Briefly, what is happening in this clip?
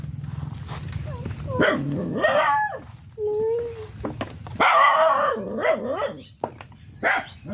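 Domestic animal calls: several loud cries.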